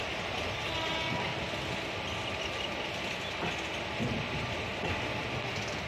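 Passenger train coach rolling along the track, heard from its open doorway: a steady running rumble and rush, with a few sharp clacks as the wheels pass over rail joints.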